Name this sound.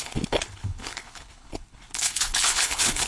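foil wrapper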